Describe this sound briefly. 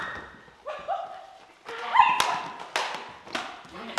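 A physical scuffle between two people.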